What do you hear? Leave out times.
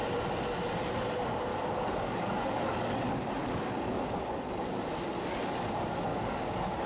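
Seibu 6000-series electric train pulling out and picking up speed. Its traction motors whine, rising in pitch several times, over the rumble and clatter of the wheels on the rails.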